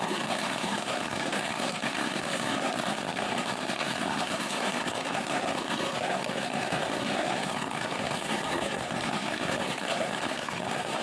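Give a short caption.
Two Funny Car drag racing engines running steadily at idle on the starting line while the cars are staged.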